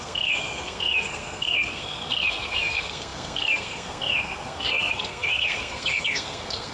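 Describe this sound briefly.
A bird chirping.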